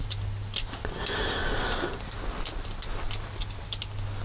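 Scattered small clicks and ticks of a screwdriver and small plastic and metal RC kit parts being handled while a ball stud is threaded into the front suspension.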